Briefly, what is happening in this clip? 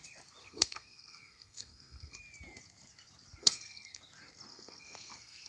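Outdoor field sounds while oxen pull a wooden plough through loose soil. A steady high hiss runs throughout.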